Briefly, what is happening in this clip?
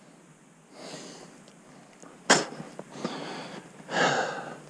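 Footsteps crunching through snow, a few separate steps.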